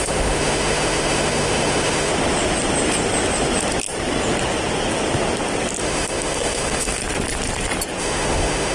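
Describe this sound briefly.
Small clicks and taps of fingers and fishing line worked against a freshwater snail's shell.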